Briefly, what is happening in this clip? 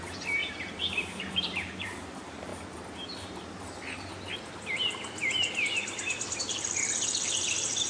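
Birds chirping in short scattered calls over a steady background hiss.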